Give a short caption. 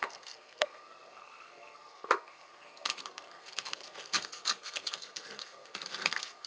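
Irregular light clicks and taps of a small circuit board and tools being handled against a hard plastic lamp base.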